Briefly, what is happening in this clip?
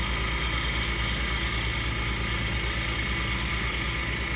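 Distant Honda HS1132 track-drive snowblower engine running steadily while throwing snow.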